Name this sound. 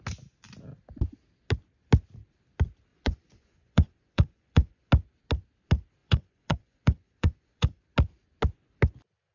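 machete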